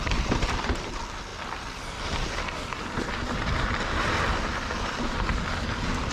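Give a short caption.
Mountain bike ridden over a dirt trail: tyres rolling on dirt and the bike rattling over bumps, with wind buffeting the microphone.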